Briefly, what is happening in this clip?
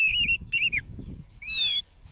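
Oriental magpie-robin singing.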